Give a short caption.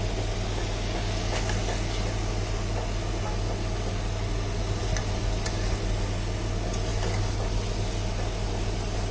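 Chicken pieces and chopped tomato in spiced masala sizzling in a pan while being stirred with a metal spoon, which gives a few light clicks against the pan. All of this sits over a steady low hum.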